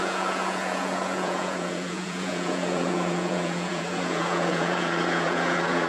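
Road traffic passing close: a car's tyres and engine going by, followed by a Hino tanker truck's diesel engine running with a steady drone. The noise builds to its loudest as the truck draws level, about five and a half seconds in, then drops away near the end.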